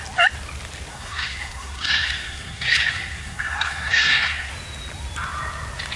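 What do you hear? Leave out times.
Wild turkey toms gobbling.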